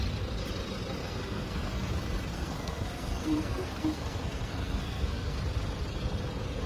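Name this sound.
traffic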